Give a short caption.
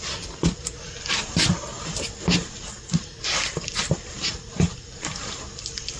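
Footsteps and shuffles of New Balance 574 suede sneakers with gum rubber soles on a cork floor: a string of irregular soft taps and scuffs.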